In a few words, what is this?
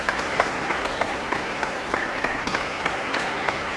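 applause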